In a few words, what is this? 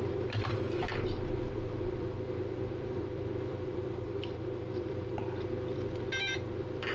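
servo motor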